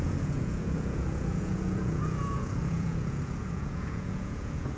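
Steady low rumble of an engine running nearby, with a brief thin high note about two seconds in.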